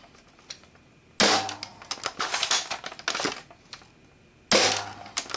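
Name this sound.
dart blaster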